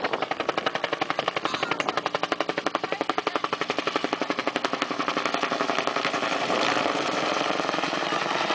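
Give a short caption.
Bell UH-1 Iroquois helicopter passing overhead, its two-bladed main rotor beating with a fast, even blade slap that holds steady throughout.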